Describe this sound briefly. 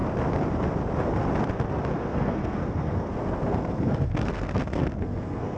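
Heavy wind buffeting on the helmet-mounted camera's microphone of a motorcycle moving at road speed, a steady rushing noise that nearly buries the engine.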